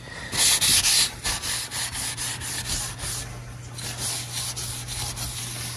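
Paper towel rubbing and wiping the metal chassis inside a Pioneer SA-7800 stereo receiver during cleaning: a series of scrubbing strokes, loudest about half a second in and softer after.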